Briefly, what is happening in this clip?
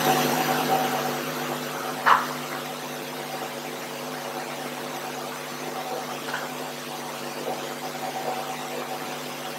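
Steady electrical hum made of several held low tones over a faint hiss.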